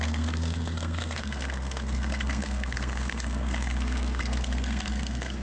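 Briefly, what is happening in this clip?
Case W20F wheel loader's diesel engine running under load, revving up and down several times as it works. Dense crackling and crunching of dry brush and soil runs over it.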